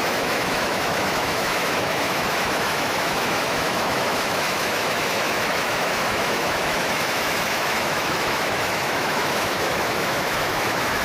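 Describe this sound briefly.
Long strings of red Chinese firecrackers going off on pavement: a loud, unbroken rapid-fire crackle of bangs so dense the individual pops run together.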